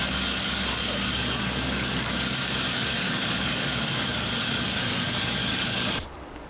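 A car's engine running as a sedan pulls away, over a steady outdoor noise. The sound cuts off abruptly about six seconds in.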